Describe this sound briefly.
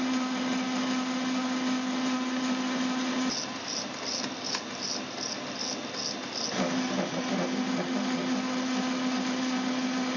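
Metal lathe running with a steady motor and gearbox hum.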